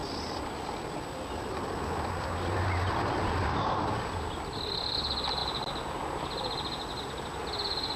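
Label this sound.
bird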